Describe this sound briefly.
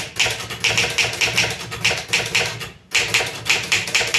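Olivetti Studio 46 manual typewriter being typed on.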